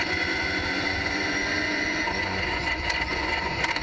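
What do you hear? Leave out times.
Race car engine heard from inside the cockpit under hard acceleration, shifting up from third to fourth gear.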